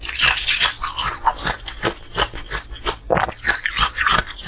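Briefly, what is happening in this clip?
Crushed ice being chewed and crunched in the mouth, close to a lapel microphone: a dense run of crisp crunches that goes on without pause.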